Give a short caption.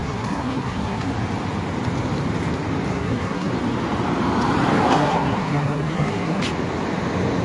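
Road traffic on a wide multi-lane city road, with cars driving past.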